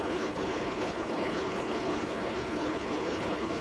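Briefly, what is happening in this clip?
Stand mixer motor running steadily, beating butter into Italian meringue to finish creaming the buttercream in a stainless steel bowl.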